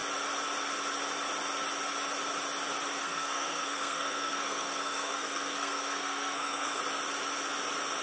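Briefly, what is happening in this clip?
Quick-Fill AC electric air pump running steadily, blowing air into an exercise ball through its valve: an even, unbroken whirring hum with a constant whine over it.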